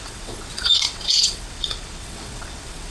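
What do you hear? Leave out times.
Glass jars, a glass beaker and a metal strainer being handled on a tabletop.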